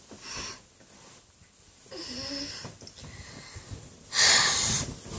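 A girl's waking-up sounds: soft breathing, a short low vocal groan a little after one and a half seconds in, and a louder breathy huff near the end as she sits up in bed.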